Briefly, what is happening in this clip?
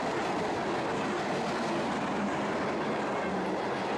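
Mixed freight cars of a CSX manifest train (boxcars, tank cars, centerbeam lumber flats) rolling past on the nearest track: a loud, steady rumble of steel wheels on rail that does not let up.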